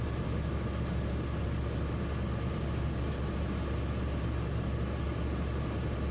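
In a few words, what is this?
bus engine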